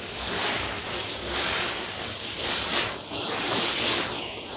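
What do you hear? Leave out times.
Numatic Hetty cylinder vacuum cleaner running, its bare metal wand sucking loose beads off a carpet: a steady rushing hiss over a faint motor hum, surging and easing as the wand is pushed through the beads and lifted.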